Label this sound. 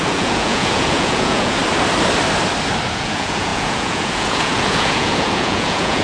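ocean waves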